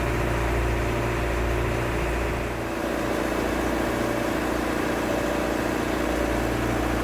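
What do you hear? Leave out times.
A boat's inboard marine engine running steadily, heard up close from above its open hatch.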